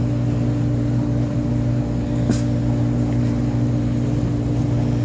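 Steady mechanical hum of a running motor, holding several fixed pitches without change, with one faint click about halfway through.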